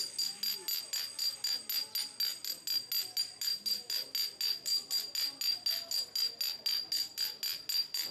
Ave Du Progres, Kinshasa, RDC - Nail Varnish Street Seller in Kinshasa
Espoir is the name of this nail varnish street seller in Kinshasa.
He is knocking 2 small glass bottle varnish to announce he is passing by.
Recorded by a MS setup Schoeps CCM41+CCM8 on a 633 Sound Devices Recorder
May 2018, Kinshasa, RDC
GPS: -4.319810 / 15.325272